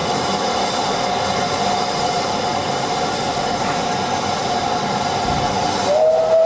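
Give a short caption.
Steam hissing steadily from BR Standard 5MT steam locomotive 73082, with a steady tone over the hiss.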